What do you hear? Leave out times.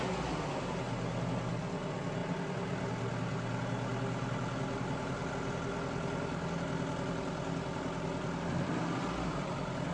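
Ford Fiesta 1.3 Endura OHV four-cylinder engine being started. After a brief steady hum.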